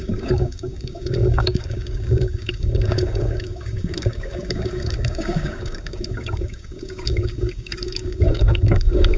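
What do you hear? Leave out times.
Underwater sound picked up through an action camera's waterproof housing.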